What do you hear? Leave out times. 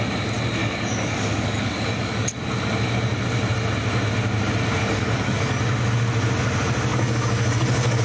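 Diesel-hauled passenger train running through a station at speed.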